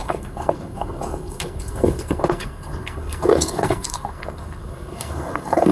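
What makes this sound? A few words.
dog chewing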